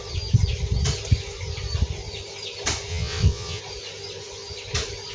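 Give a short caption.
Small birds chirping in the background, many short high chirps that drop in pitch.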